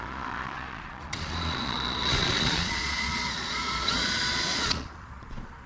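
Cordless drill boring a 1/2-inch hole through a plastic kayak hull. The motor runs with a steady whine for about four seconds, steps up in pitch near the end, then stops.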